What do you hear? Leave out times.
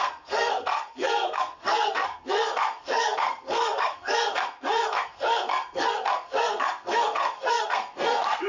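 Rhythmic shouted chanting by a man and a woman together.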